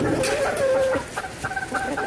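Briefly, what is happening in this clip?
Backyard chickens clucking and calling, with a few longer calls among the short clucks, over sharp taps of beaks pecking feed from a plastic tray.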